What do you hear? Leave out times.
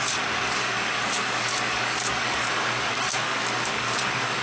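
Bearded dragon chewing a Dubia roach.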